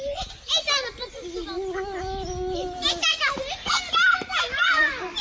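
Young children's voices at play: wordless calls and high-pitched cries, busiest from about halfway through.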